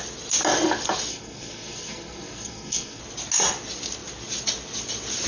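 A few short clinks and knocks of kitchenware being handled and set down on a counter, spaced a second or two apart with quiet between.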